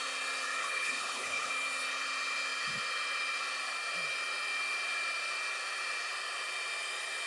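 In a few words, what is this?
leaf blower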